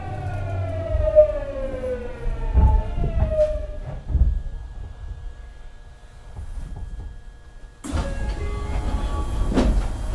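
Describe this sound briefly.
Hitachi GTO-VVVF inverter and traction motors of a Tokyu 9000 series train under regenerative braking.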